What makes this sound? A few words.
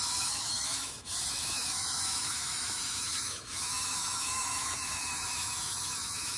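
RC excavator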